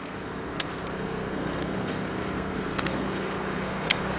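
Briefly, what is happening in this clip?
A steady low machine hum.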